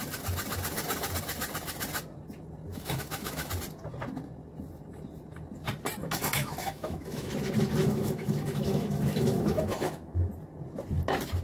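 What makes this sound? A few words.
kitchen utensils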